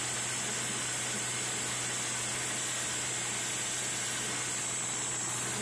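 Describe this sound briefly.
International Harvester 300 Utility tractor engine running steadily while pulling a mower.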